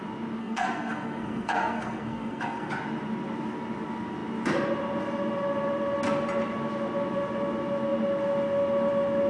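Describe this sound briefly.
Bakery dough-handling machinery.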